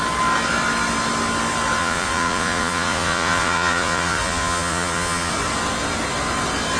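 Portable sawmill running steadily as its saw cuts through a squared log, with a constant machine hum under the cutting noise.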